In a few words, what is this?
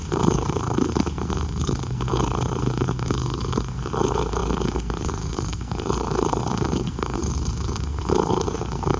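cat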